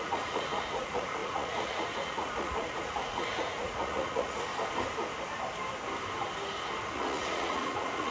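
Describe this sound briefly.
LGB G-scale model train coaches rolling over the track and a model bridge.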